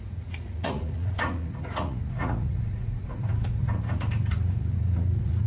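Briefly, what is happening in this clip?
Sharp metal clinks of a socket and wrench being fitted onto a heat-loosened exhaust oxygen sensor to break it free, over a low steady hum.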